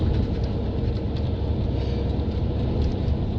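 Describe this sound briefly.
Engine and road rumble of a city bus heard from inside while riding.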